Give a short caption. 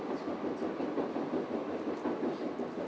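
Steady rumble of a moving train heard from inside the passenger carriage.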